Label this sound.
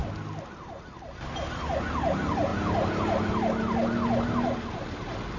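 police siren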